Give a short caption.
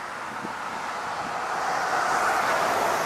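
Steady rushing roar of an Airbus A380 on final approach, blended with gusting crosswind.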